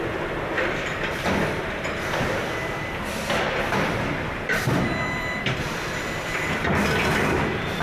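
Aircraft assembly-shop noise: a steady hum with irregular knocks and clanks of metal parts being handled, loudest in a cluster near the end.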